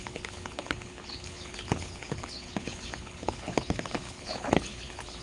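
Rain dripping from thatched eaves, irregular drops tapping on wet ground and stones, a little denser about four and a half seconds in. A bird chirps briefly now and then in short high notes.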